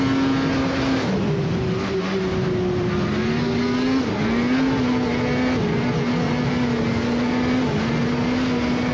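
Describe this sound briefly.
Snowmobile engine running at trail speed under the rider.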